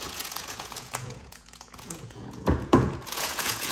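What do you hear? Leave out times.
Clear plastic parts bags crinkling as hands pull a bag of Lego pieces out of the box and handle it.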